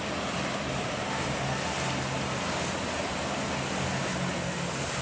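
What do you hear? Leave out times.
A small fishing boat's engine running steadily as it motors past through choppy water, over the rush of its bow wave and breaking waves.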